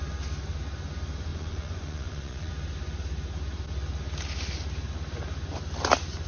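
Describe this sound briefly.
A vehicle's engine idling steadily with a low rumble.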